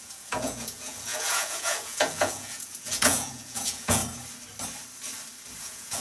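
Katmer flatbread frying in an oiled pan with a faint sizzle, broken by several sharp knocks and scrapes of a utensil against the frying pan as oil is spread over it.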